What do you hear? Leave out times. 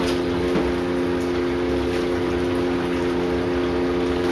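Submerged third-horsepower sump pump humming steadily as it circulates water in a 55-gallon plastic barrel, with water churning.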